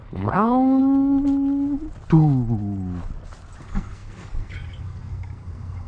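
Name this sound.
human voice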